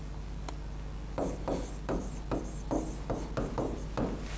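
Handwriting: a quick run of about a dozen short pen or marker strokes, about four a second, starting about a second in, over a steady low hum.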